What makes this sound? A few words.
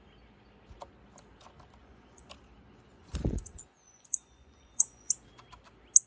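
cardinal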